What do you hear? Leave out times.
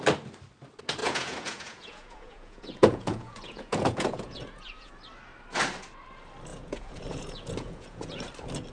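Clothes and belongings are stuffed into a suitcase, with rustling and a run of quick thumps.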